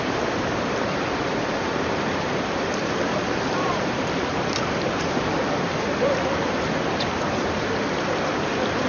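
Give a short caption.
Fast, shallow river current rushing and gurgling over a rocky bed, heard close to the water's surface; a steady, unbroken rush.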